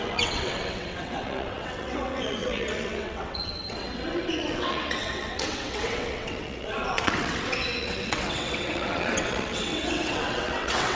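Badminton hall din: chatter from players and onlookers, with scattered sharp hits of rackets on shuttlecocks from the courts, echoing in the large hall.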